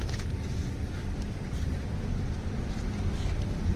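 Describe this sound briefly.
A motor running with a steady low rumble, with a few light clicks and rattles over it.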